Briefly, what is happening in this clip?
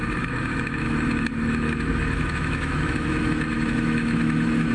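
Small single-engine airplane's piston engine and propeller running steadily while taxiing.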